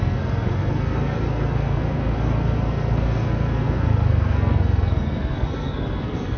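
Vehicle engine running with road noise while driving along, a steady low rumble.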